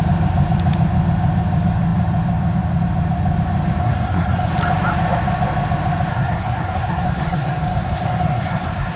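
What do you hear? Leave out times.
Multi-section 4TE10S and 3TE10U diesel locomotives running past under power, their two-stroke diesel engines making a loud, steady drone.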